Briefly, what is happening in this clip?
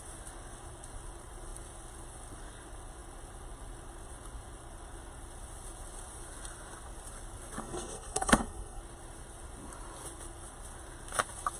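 Handling noise from a deco mesh wreath and its craft supplies being worked on a table, over a steady low hum.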